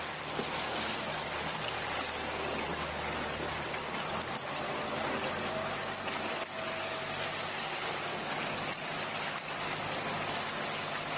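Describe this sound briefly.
Motorboat wake churning and rushing behind the stern, a continuous splashing water noise, with the boat's engine humming low and steady underneath.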